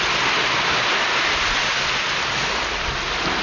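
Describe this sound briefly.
Ocean surf.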